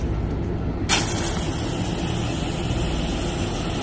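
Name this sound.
hose nozzle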